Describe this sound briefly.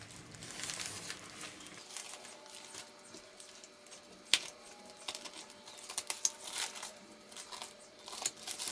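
Plastic mailing bag crinkling and tearing as it is handled, slit with a utility knife and pulled open.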